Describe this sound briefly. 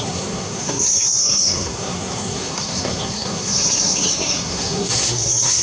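Recorded songbird ambience.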